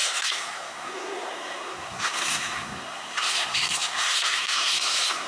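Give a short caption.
Thin paper pages of a printed timetable booklet being turned by hand one after another.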